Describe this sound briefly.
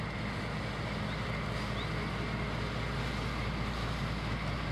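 Engines of a harbour tug and the cargo ship it is towing: a steady low drone with a deep hum, getting louder as the vessels pass close, with water wash and some wind on the microphone.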